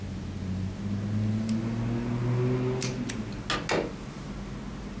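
Small screwdriver turning the adjusting screw of a nylon torque hinge, with a few light clicks of metal on plastic a little after three seconds and a sharper pair of clicks just before four seconds as the screwdriver comes away. A low steady hum lies underneath.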